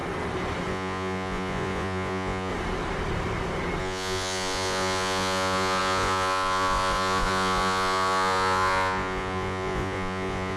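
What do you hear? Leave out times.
Bobcat T770 compact track loader's diesel engine idling steadily.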